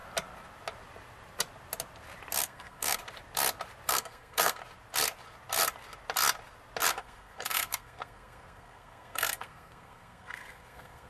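Hand socket ratchet clicking as it tightens a fastener on the cold air intake. A few scattered clicks come first, then a regular run of about ten ratchet strokes at roughly two a second, and one last stroke near the end.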